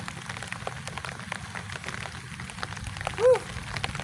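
Rain falling on open water, an even hiss with many small, sharp drop ticks. About three and a half seconds in, a single short pitched call rises and falls.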